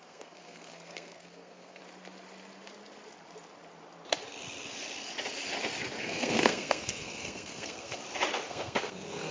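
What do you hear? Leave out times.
Pivot Trail 429 mountain bike on a dirt trail.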